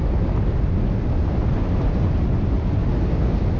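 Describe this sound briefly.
Steady low rumble of a vehicle on the move: road, tyre and engine noise with wind.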